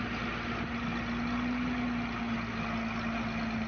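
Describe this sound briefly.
Crawler bulldozer's diesel engine running under load as the dozer climbs a steep bank, its pitch rising and falling several times as the throttle is worked.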